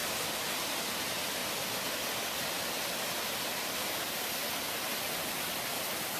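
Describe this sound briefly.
Heavy flow of muddy water pouring over a concrete dam spillway and churning in the pool below: a steady, loud rush of water that keeps an even level throughout.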